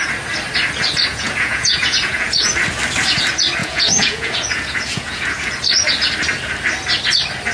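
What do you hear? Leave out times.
Small birds chirping.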